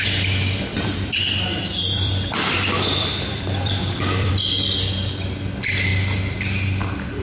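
Badminton rally: rackets smacking a shuttlecock, about one sharp hit every second or so with the loudest about two seconds in, and court shoes squeaking on the floor between shots. A steady low hum runs underneath.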